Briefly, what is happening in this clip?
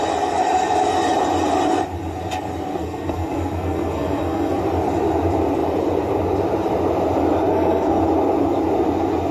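Starship SN15's Raptor rocket engines during the landing burn and touchdown.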